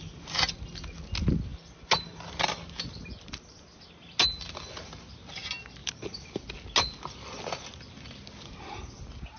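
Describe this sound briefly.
Long-handled spade chopping into soil at the base of a small trunk to loosen it.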